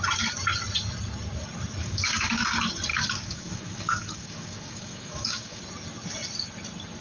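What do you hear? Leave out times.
Sauce simmering around chicken feet in a wok: scattered bubbling pops and small spits over a faint hiss.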